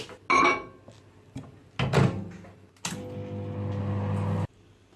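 Microwave oven being used to melt butter: a couple of sharp knocks and clicks from its door and controls, then a steady hum as it runs for about a second and a half before cutting off suddenly.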